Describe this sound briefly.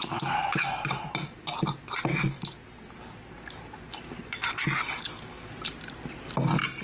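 Metal spoon scraping and clicking against a ceramic bowl as food is shovelled into the mouth, with chewing between the strokes.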